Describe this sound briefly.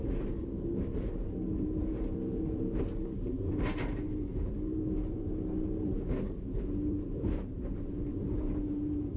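Evinrude E-Tec 150 two-stroke direct-injection outboard running hard at racing speed: a loud, steady drone whose pitch dips briefly a couple of times. Occasional thumps and splashes are heard over it.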